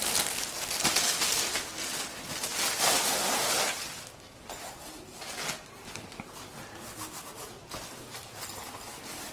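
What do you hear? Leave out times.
Clear plastic poly bag crinkling and rustling as a fabric laptop sleeve is handled and pulled out of it.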